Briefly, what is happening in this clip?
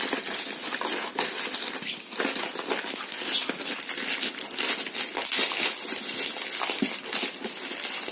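Plastic courier bag and bubble wrap being handled and pulled open by hand: continuous crinkling and rustling of plastic with many sharp crackles.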